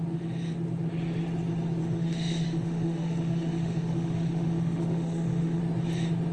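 A steady low machine hum, with a few faint soft squishes and rustles as a tapered wheel bearing is worked by hand into grease.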